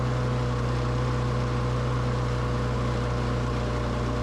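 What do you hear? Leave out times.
Toro lawn mower's small single-cylinder engine being pull-started after its carburetor was cleaned with brake cleaner.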